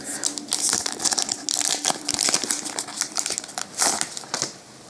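Shiny foil wrapper of a Topps Chrome soccer card pack being torn open and crinkled in the hands: a run of short, crackly rustles, loudest about four seconds in.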